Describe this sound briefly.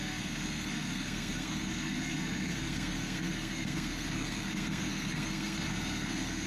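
A steady, low, engine-like mechanical hum at an even level.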